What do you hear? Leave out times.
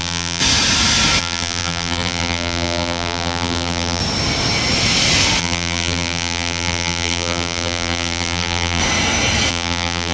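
Steady factory-hall background noise: a constant rushing drone with no rhythm, swelling in hiss now and then.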